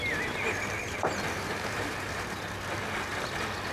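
Weco Andromeda fountain firework burning with a steady hiss of spraying sparks, with one sharp pop about a second in.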